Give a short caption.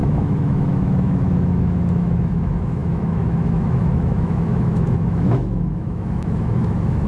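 Lamborghini Gallardo LP560-4's V10 running through an Armytrix valved exhaust with the valves open, heard from inside the cabin while driving.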